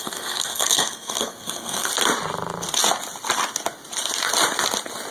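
Parcel packaging crinkling and rustling as it is opened by hand, with several sharp crackles at uneven intervals.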